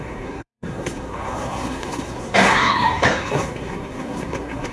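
A man eating a big mouthful of lettuce-wrapped spicy pork, with a loud throaty vocal sound from the eater about two and a half seconds in and a smaller one just after. The audio cuts out completely for a split second near the start.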